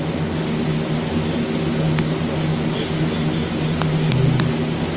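Steady low hum of background noise picked up by the microphone, with a few sharp clicks from taps while typing on a tablet's touchscreen keyboard, most of them in the second half.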